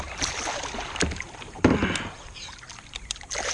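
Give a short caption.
Hooked largemouth bass splashing and thrashing at the surface beside a kayak.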